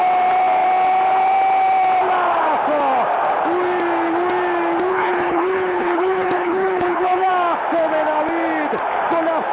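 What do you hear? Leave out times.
Spanish-language football commentator's goal call.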